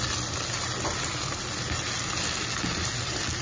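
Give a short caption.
Diced potatoes, sausage, bacon, onions and scrambled egg sizzling in a frying pan, stirred with a spatula that scrapes and ticks against the pan now and then.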